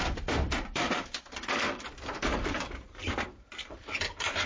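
Folding aluminium ramp clanking and rattling as it is lifted and stowed inside a work van: a run of irregular metal knocks, the loudest near the start.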